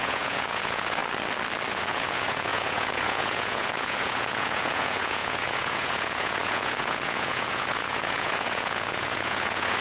Granular textured white noise, static maybe? : An old television or radio?, scrambled communications.
This noise was created with Mother-32 and some PWM and hi-pass filtering, recorded in : Zoom H6 at -12dB.
( no extra processing )
This sound is part of the Intercosmic Textures pack
Sounds and profile created and managed by Anon